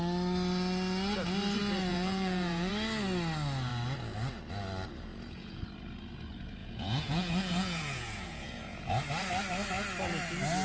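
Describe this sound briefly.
Two-stroke chainsaw cutting into the trunk of a large spruce, its engine at high revs and bogging down again and again as the chain bites.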